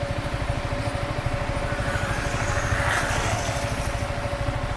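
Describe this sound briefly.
City road traffic heard from a motorbike moving slowly in a jam: the low engine noise of the cars, pickups and scooters around it, with a steady whine under it all. A few engines rev up and pass.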